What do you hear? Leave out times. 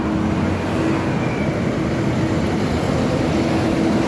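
Road traffic: a diesel dump truck's engine runs with a steady low drone as it approaches, mixed with passing cars and motorbikes.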